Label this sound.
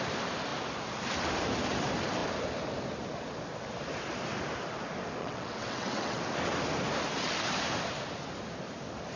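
ocean waves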